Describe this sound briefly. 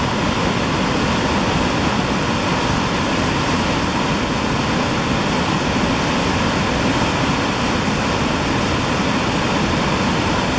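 A large, high waterfall rushing.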